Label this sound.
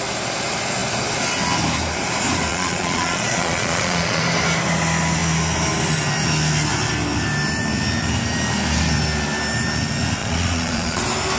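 circular saw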